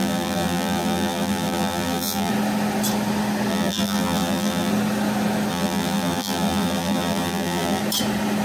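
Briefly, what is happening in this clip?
Metal tongs clacking against an aluminium wok now and then as pancit canton noodles are tossed.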